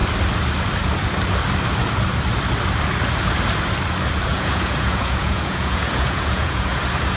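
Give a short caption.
Steady rushing of fast-flowing floodwater in an overflowing creek, with a low rumble under it.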